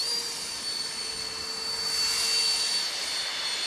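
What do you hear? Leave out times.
Electric motor and air propeller of an RC airboat running at speed.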